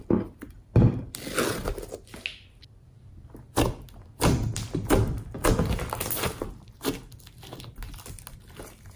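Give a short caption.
Fluffy slime studded with small beads being squeezed, folded and stretched by hand.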